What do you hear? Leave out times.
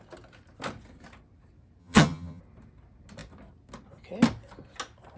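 A few clicks and knocks of metal parts being handled in an open Power Mac G4 tower case.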